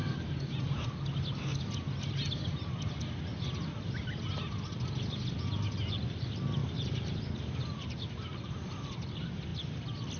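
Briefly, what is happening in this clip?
Many small birds chirping and ticking in short calls, over a steady high-pitched drone.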